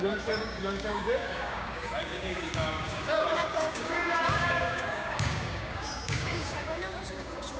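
Basketball bounced on a hardwood gym floor four times, about once a second from about two and a half seconds in, as a player dribbles at the free-throw line, with voices chattering in the gym.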